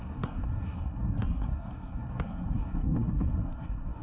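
Basketball bouncing on an asphalt court, a sharp bounce about once a second, as in a steady dribble, over a steady low rumble.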